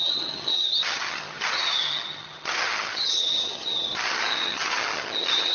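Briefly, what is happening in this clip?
Firecrackers crackling in repeated bursts, with about six short, high whistle blasts sounding over them.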